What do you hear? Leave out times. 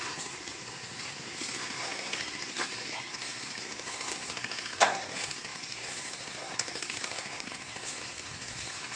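Outdoor ambience: a steady sizzling, crackling hiss with a few sharp clicks.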